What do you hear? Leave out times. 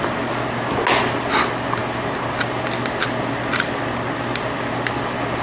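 Small, scattered clicks and ticks of a screwdriver working a screw into a plastic plug housing and of the plug being handled.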